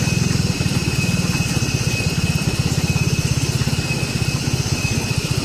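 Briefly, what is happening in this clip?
Crickets and other night insects calling in a steady, high, pulsing chorus, several voices layered together.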